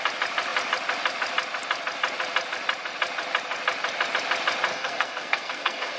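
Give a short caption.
Small single-cylinder diesel engine running steadily with a rapid, even knock as it drives a water pump through a shaft. Water gushes from the pump outlet underneath.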